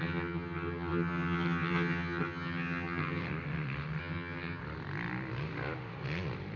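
Motocross dirt bike engine revving across the track, its pitch climbing and dropping again several times as the rider works the throttle through the jumps, over a steady low engine hum.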